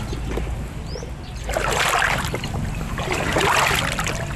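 Water sloshing around legs as someone wades through a flooded field, with two louder swishes about two seconds in and near the end.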